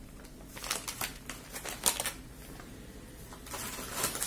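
Plastic grocery packets and a carry bag rustling and crinkling as they are handled, in several short spells.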